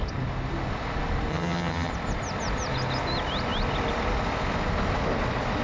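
Diesel engine of a three-axle tipper truck running steadily while its dump body is raised.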